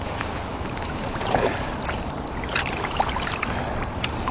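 Water slapping and splashing against a kayak's hull as a hooked musky tows it along, with irregular small splashes over a low wind rumble on the microphone.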